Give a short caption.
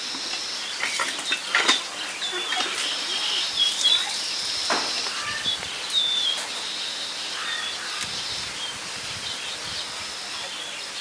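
Small birds chirping over and over in short, high calls.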